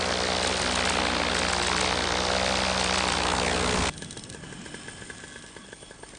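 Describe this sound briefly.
A paramotor's engine and propeller run steadily under a rush of wind.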